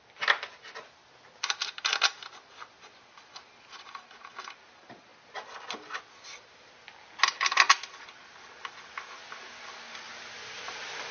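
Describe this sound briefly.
Hands scraping and rubbing at bolts and the cast intake manifold while trying to thread the manifold's front bolts in by hand, in three short scraping bursts with small clicks between.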